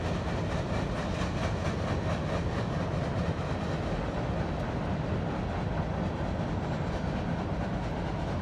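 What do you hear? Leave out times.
Freight train cars rolling steadily across a steel trestle bridge, with a continuous clatter of wheels on the rails.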